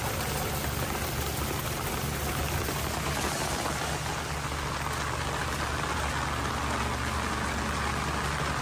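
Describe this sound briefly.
Steady rain falling on pavement, plants and the building.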